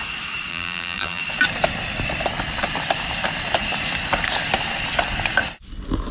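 Wooden spatula stirring and knocking against a metal cooking pot, many small clicks and scrapes, over the steady hiss of a portable gas stove burner, with water poured into the pot at the very start. The hiss cuts off sharply about five and a half seconds in.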